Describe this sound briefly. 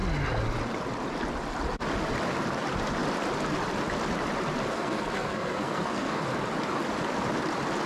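The Big Thompson River running steadily over a shallow, rocky riffle: a continuous rush of flowing water.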